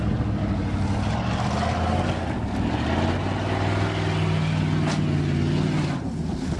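1988 Chevrolet pickup's engine pulling under load as the truck climbs a steep hill, its note rising and falling with the throttle.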